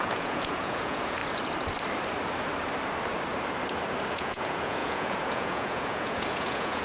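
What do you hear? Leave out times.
Climbing hardware, carabiners and quickdraws hanging from a harness, clinking and jangling in short scattered bursts as a climber squirms into a rock crack, over a steady hiss.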